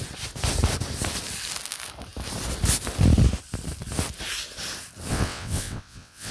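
Close handling noise of a phone being balanced on a pole: a run of knocks, clicks and rustles, with a dull thump about two and a half seconds in.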